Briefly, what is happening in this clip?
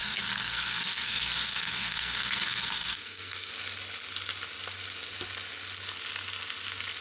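Diced ham and chopped green onion sizzling in a frying pan while being stirred.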